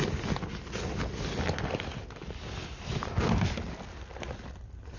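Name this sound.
cat tunnel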